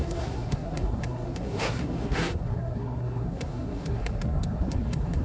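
Fishing reel clicking rapidly, about four to five light clicks a second, as line is wound in over a steady low rumble. Two short hisses come about two seconds in.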